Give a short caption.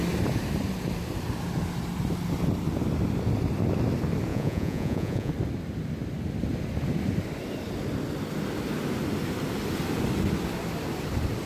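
Small surf breaking and washing up over a sandy beach, with wind buffeting the microphone.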